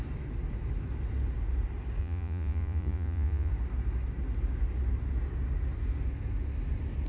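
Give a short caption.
Steady low rumble of a car driving at highway speed, heard inside the cabin: tyre and engine noise.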